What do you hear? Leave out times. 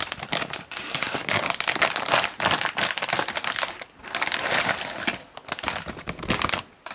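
Plastic candy wrappers crinkling as hands sort and pick up individually wrapped pieces of burger-shaped chewing gum. The crinkling comes in long bursts with short pauses.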